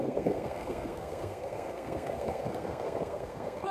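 Skateboard wheels rolling downhill over rough, cracked asphalt: a steady rumble, a little louder at the very start.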